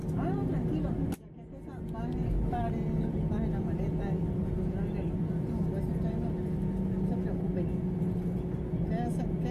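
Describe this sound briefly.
Steady drone inside the cabin of an Airbus A320 taxiing after landing.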